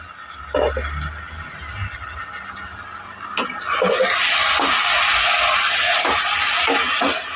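A spatula stirs ridge gourd and pumpkin curry in a nonstick kadai, knocking and scraping against the pan several times over the food's sizzle, which swells about three and a half seconds in. There is a single clack about half a second in.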